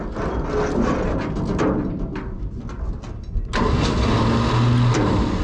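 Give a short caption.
Chainsaw being pull-started: a run of rough, uneven pulls.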